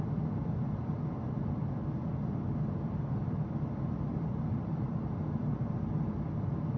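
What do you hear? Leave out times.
Steady cabin drone of a Boeing 777-300ER cruising at altitude, heard inside the cabin beside its GE90 engine: an even, deep rumble of engine and airflow noise.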